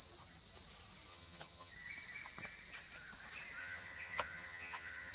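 A steady, high-pitched drone of insects. From about one and a half seconds in it is joined by short, repeated chirping calls and a few faint clicks.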